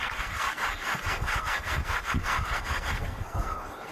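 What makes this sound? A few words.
leaf grinding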